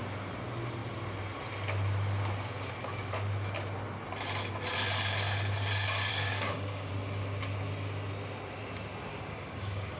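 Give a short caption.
Small electric concrete mixer running with a steady low hum that swells and eases, with scrapes and knocks now and then.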